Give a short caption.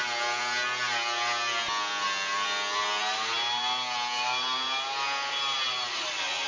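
Handheld cut-off wheel cutting through a car's sheet-metal front fender: a high whine whose pitch sags and recovers as the disc bites into the metal.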